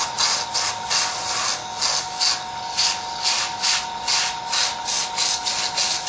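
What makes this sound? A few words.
airbrush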